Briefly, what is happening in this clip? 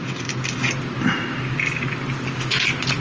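Light scattered clicks and taps of small parts and hand tools being handled at a workbench.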